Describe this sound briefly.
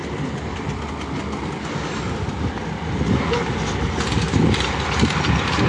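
A person running in airsoft gear.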